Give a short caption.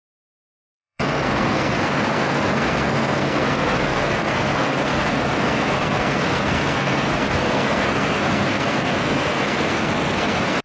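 Steady rush of river water running fast over rocks and rapids.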